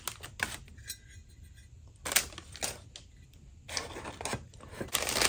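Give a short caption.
Brown kraft packing paper being crinkled and torn open by hand, in bursts of crackling with two short pauses.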